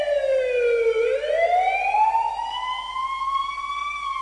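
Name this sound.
siren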